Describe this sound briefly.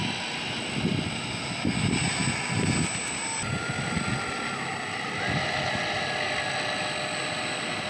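A radio-controlled model ship's motor whines steadily, its pitch shifting in steps several times.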